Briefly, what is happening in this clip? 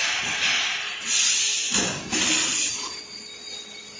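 SY-680B plastic cup thermoforming machine running its forming cycle.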